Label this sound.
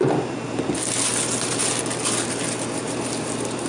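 plastic wrap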